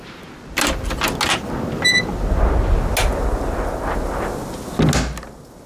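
Knocks and clatter of someone moving about a woodworking shop. There is a sharp bang about a second in, a few lighter knocks, a short squeak about two seconds in, a low rumble, and a second bang near the end.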